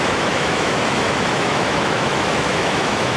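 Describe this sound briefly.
Merced River rushing fast and loud over rocks, a steady, unbroken roar of white water.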